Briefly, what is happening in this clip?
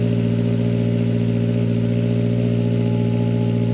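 Honda S2000's four-cylinder engine through a freshly installed Invidia N1 cat-back exhaust, started for the first time.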